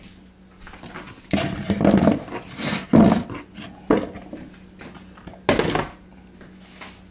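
Chunks of cut bitter gourd scraped off a wooden cutting board and dropped into a light plastic bowl: a couple of seconds of clattering and knocking, then a single sharp knock and one more short clatter.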